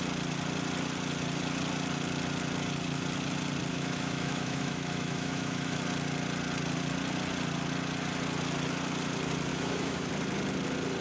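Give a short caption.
An engine running steadily at a constant speed, a loud unbroken drone.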